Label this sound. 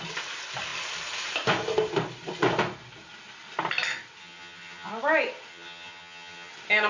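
frying food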